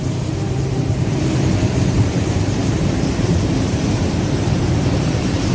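A flash-flooding river rushing at full spate: a loud, steady wash of muddy floodwater pouring past.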